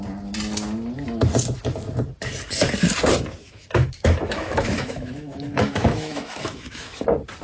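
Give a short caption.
Plastic scoring board set down and paper sheets slid and laid on it: a series of light knocks, clicks and paper rustles.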